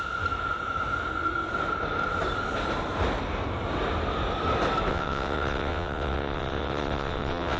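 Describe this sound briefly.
R179 New York City subway train pulling out of an underground station: a steady high electric whine that rises in pitch as it accelerates.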